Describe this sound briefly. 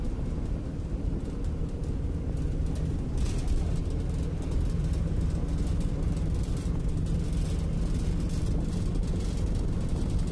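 Steady drone of a vehicle travelling at speed, heard from inside: low engine hum and rumble with road and wind noise, its pitch shifting slightly.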